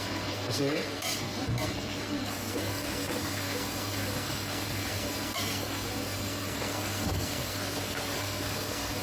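Chicken pieces deep-frying in hot oil with a steady sizzle, while a metal spoon stirs noodles in a metal pot, knocking sharply against the pot a few times.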